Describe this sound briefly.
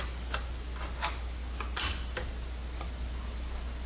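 Scattered clicks and taps of a screwdriver working screws out of a 3D-printed plastic clock frame.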